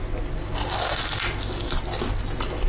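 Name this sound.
croissant crunch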